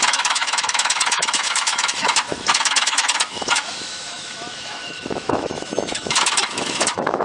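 Electric train's under-floor control equipment operating, its contactors and switch gear clicking and crackling in rapid runs: one long run of about three and a half seconds starting just under half a second in, then scattered rattles and a second short run near the end.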